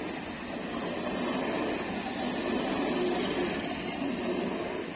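Electric multiple-unit local train running past at speed: a steady rumble of wheels on rail that swells in the middle and fades near the end as the last coaches go by, with a faint high whine coming in.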